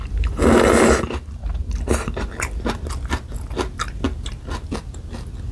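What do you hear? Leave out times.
Close-miked eating: crisp crunching and chewing of bean sprouts and young radish kimchi with thin noodles, with noodles slurped from chopsticks.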